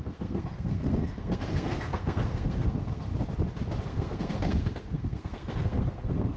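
Indian Railways express train running at over 100 km/h, heard from the coach doorway: wheels clattering over the rails and wind rushing past the microphone. A brighter hiss swells between about one and a half and four and a half seconds in.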